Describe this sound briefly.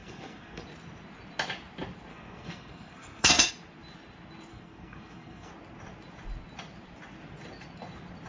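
Scattered metal clinks, clicks and knocks of hand tools and parts being worked on the rear of a jacked-up ATV.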